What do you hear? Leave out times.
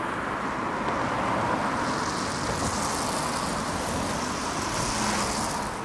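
Road traffic: motor vehicles passing with engine rumble and tyre noise, and a vehicle horn tooting.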